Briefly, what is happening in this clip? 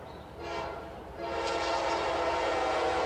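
Diesel freight locomotive air horn sounding four blasts, long, long, short, long: the grade-crossing signal. Birds chirp between the first two blasts, over the low rumble of the approaching train.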